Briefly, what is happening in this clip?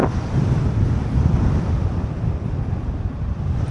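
Airflow rushing over the camera microphone of a paraglider pilot on final approach.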